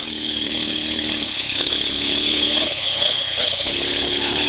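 Kawasaki KLX250's single-cylinder four-stroke engine running hard on the throttle. Its note changes about one and a half seconds in, breaks up around three seconds as the throttle comes off, and pulls strongly again near the end.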